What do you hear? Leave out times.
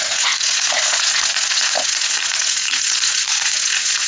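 Spanish mackerel steak sizzling loudly in hot oil in a stainless steel pan.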